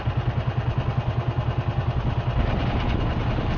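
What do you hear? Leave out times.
Outrigger boat's engine running steadily under way, a continuous even drone with a fast regular pulse.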